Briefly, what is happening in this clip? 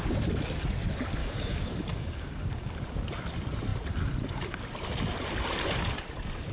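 Wind buffeting the microphone in gusts, over small waves washing against rock boulders.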